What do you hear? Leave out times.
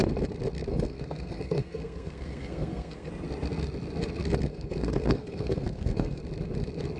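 Bicycle riding over cobblestones, heard through a Contour Roam action camera on an improvised Jessop/Minoura handlebar mount: a continuous rumble with a dense rattle of clicks as the camera and mount shake on the stones.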